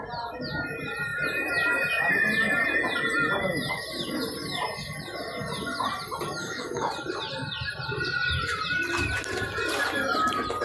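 A flock of pigeons flapping as it circles and comes in to land, with birds chirping rapidly and continuously over it. There is one sharp click about nine and a half seconds in.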